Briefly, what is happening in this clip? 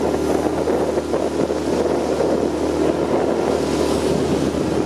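A motorboat's engine running at a steady cruising speed, a constant drone with wind buffeting the microphone and water rushing past the hull.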